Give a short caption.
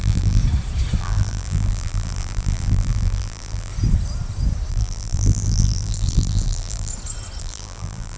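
Hands scooping and mixing loose soil and manure in a planting pit.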